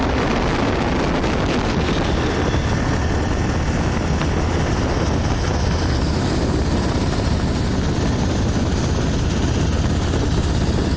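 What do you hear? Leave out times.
Loud wind noise on the microphone of a motorcycle riding at road speed, with motorcycle engine sound underneath.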